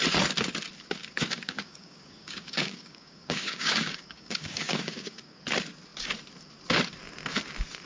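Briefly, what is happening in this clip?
Aluminium foil packet crinkling and rustling in irregular bursts as it is prodded and shifted with a stick on campfire coals, with scattered sharp clicks.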